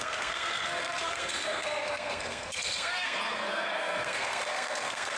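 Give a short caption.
Basketball game in a gym.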